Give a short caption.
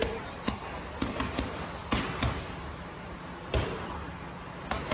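Boxing gloves striking focus mitts.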